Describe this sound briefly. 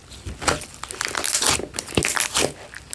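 Glossy slime with glitter mixed in, kneaded and squeezed by hand, giving irregular sticky crackles and sharp pops of trapped air.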